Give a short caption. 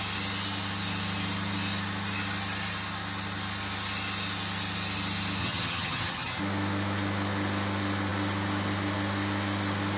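Belt grinder running with a steady motor hum.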